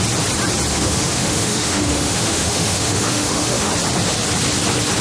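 HDPE pipe shredding and washing line running: a loud, steady noise of machinery with a faint steady hum under it, as a length of pipe is conveyed into the shredder.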